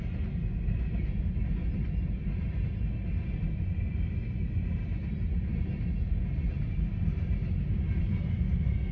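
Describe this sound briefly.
Freight cars of a long train rolling past on the rails.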